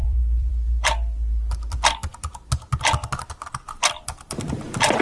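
Typing on a computer keyboard: a sharp click about once a second, with lighter, irregular keystrokes between.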